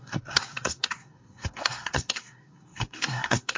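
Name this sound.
air rifle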